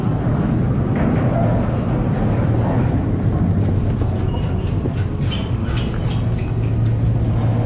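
Chairlift station machinery running: a steady mechanical rumble with a low hum, broken by occasional clicks and clatter as the chair passes through the station and under the bullwheel.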